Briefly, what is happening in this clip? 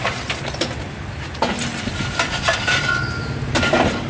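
A quick run of clicks and clinks, with a few more later.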